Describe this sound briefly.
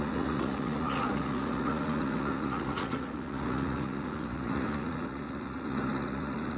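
Caterpillar E120B excavator's diesel engine running steadily as it digs, with a few short knocks along the way.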